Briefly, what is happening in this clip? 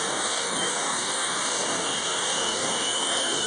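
Jet hearse's turbine engine running with a loud, steady rushing noise.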